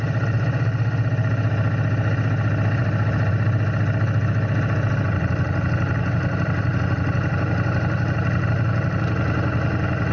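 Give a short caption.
Ducati Multistrada V4S's V4 engine running as the motorcycle is ridden at low speed.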